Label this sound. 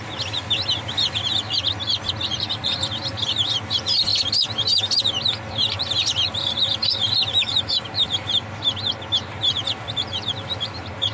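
chick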